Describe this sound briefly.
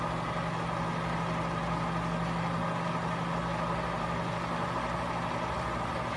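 Front-loading washing machine on its final spin cycle: a steady whine with a low hum underneath, the motor and drum running at an even speed.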